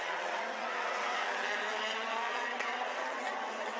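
A pack of rallycross hatchbacks racing past together, several engines held at high revs at once, their pitches overlapping and shifting slightly.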